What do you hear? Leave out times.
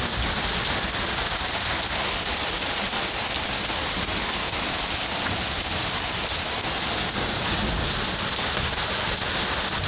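Heavy downpour in a rainstorm: a steady, dense hiss of rain pouring onto the street and nearby surfaces.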